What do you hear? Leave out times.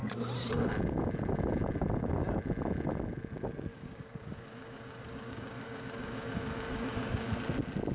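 A steady low hum.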